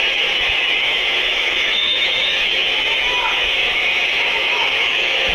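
Steady stadium crowd noise from a football broadcast, heard thin and hissy through a television's speaker, while a penalty is about to be taken.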